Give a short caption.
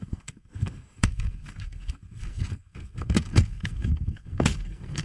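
Plastic trim cover on the passenger side of a Peugeot 308 II's centre tunnel being pulled off by hand: a run of sharp clicks and knocks as its clips let go and the plastic rubs and scrapes.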